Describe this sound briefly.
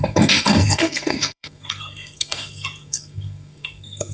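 Hands folding and pressing thin flour pancake wrappers closed on a plate, sealing the edges with a flour-and-water batter: scattered light clicks and soft rustles over a faint low hum.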